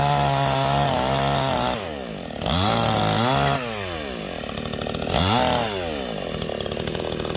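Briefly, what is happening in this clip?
Neo-tec NCS5800 58cc two-stroke chainsaw revved up and down in several short bursts.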